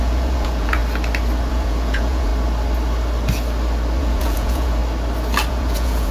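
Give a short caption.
Cardboard packaging being handled on a tabletop: scattered light clicks and taps.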